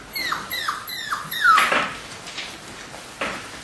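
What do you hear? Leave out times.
Braque du Bourbonnais puppies whimpering: a quick run of about six short, high whines, each falling in pitch, the last the loudest.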